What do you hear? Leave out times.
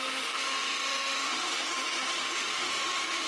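Philco blender running steadily, chopping peeled garlic cloves, with an even motor hum. It starts a moment in, after a brief silence.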